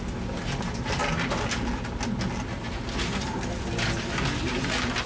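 Classroom room noise: pens scratching and paper rustling in short, irregular strokes as students write, over a faint murmur of voices.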